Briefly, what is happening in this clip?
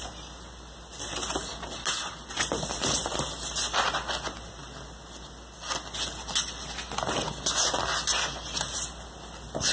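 Large printed paper insert of a vinyl record being handled, flexed and turned over: paper rustling and crinkling in irregular bursts, with a few sharp snaps.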